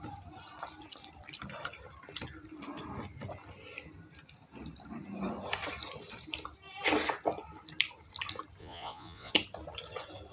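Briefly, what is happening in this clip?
Wet smacking and squishing of two people eating soft khichuri by hand, fingers mixing the rice on their plates, as a scatter of small clicks.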